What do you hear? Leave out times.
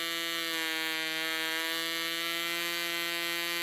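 PAW 55 (0.55cc) model aero two-stroke diesel engine running steadily on a test stand at about 10,000 rpm, a high buzz whose pitch wavers slightly.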